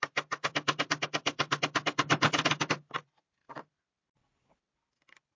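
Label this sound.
hammer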